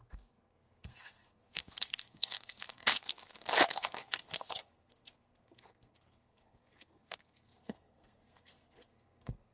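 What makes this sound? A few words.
foil wrapper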